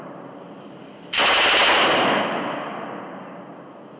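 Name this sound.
machine gun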